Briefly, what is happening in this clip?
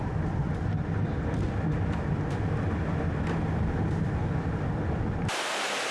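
Hurricane-force wind and rushing storm-surge floodwater.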